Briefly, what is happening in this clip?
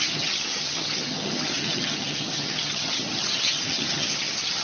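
Heavy rain pouring steadily onto a porch and driveway in a thunderstorm, picked up by a doorbell camera's microphone.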